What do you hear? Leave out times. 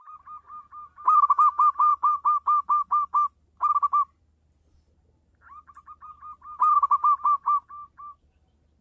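Zebra dove (perkutut) singing.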